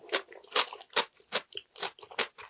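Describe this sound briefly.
Close-miked eating sounds: ramyun soup slurped and gulped from a ladle and a bowl, with many wet chewing clicks.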